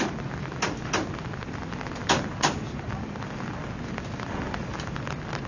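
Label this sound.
construction work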